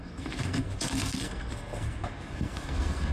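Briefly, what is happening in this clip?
Cardboard shipping box being opened by hand: a series of short scraping, crackling noises from the cardboard and its flaps.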